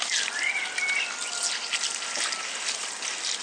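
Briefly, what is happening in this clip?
Water trickling from a garden hose into a metal bowl of purple basil, with scattered clicks as the leaves are handled. Birds chirp throughout in short, rising and falling calls.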